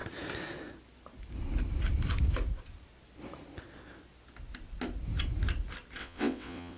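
Small screwdriver working on the screws of a Square Terminal card reader's housing: faint scattered clicks and ticks from the bit and the parts, with a couple of low handling rumbles as the device is moved.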